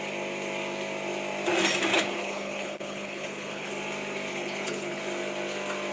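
Sewing machine running steadily while stitching fabric, with a brief louder burst about one and a half seconds in.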